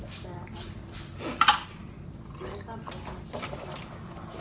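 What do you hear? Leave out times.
Clear plastic lid crackling and snapping as it is pried off an aluminium foil dessert pan.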